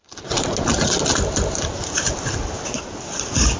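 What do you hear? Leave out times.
Irregular crackling and rustling of dry grass and twigs as a large animal moves and forages through parched vegetation, with many small sharp clicks.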